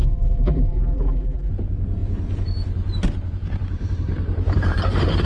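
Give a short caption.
Polaris Ranger XP side-by-side's engine running steadily, with irregular bursts of crunching and rustling from walking in snow around it.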